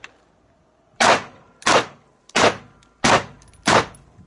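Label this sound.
rifle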